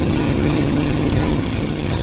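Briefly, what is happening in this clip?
Volvo B9R coach's rear-mounted diesel engine and road noise heard from inside the passenger saloon, running under way. The engine note holds, drops and climbs again as it changes gear.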